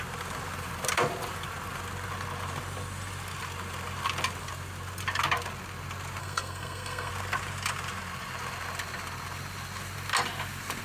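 Engine of a 2.5-ton truck converted into a manure spreader running steadily at a distance, a low even hum. Three sharp knocks cut through it: one about a second in, a smaller one about five seconds in, and the loudest about ten seconds in.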